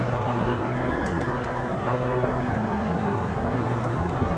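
Town ambience dominated by a steady low hum of road traffic and engines under a broad even noise, with a few faint high, short chirps about a second in.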